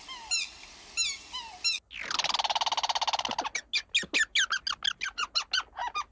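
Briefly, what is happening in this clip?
A Canada goose gives a series of short, descending honking calls.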